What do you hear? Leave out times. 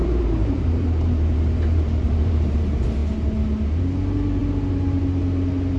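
Bus engine and drivetrain heard from inside the passenger saloon while the bus is under way.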